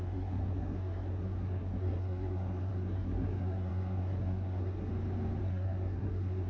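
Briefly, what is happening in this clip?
Single-engine Tecnam light aircraft's piston engine and propeller droning steadily in flight, heard inside the cockpit, with a strong low hum that holds one pitch at constant power.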